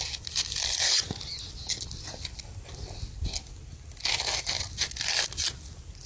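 A small knife peeling the dry, papery skin off a red onion: faint crackling, tearing strokes, with one about a second in and a cluster of several around four to five and a half seconds.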